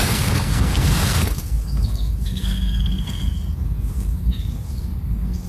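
Tent fabric rustling as the door flap is pulled open by hand, dying away after about a second and a half. After that, faint bird chirps over quiet outdoor background.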